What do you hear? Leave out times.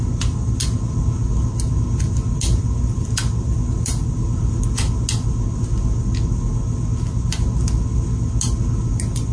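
Trigger and trigger trolley of an open VFC Avalon Version 2 airsoft gearbox clicking as the trigger is worked by hand in the full-auto position.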